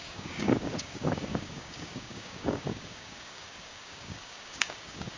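A skipping rope slapping the pavement twice near the end, two sharp clicks a little over half a second apart, as skipping starts again; a few soft, muffled sounds come before.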